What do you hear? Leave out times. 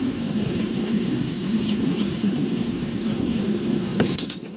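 Karaage (Japanese fried chicken) deep-frying in oil with a steady sizzle.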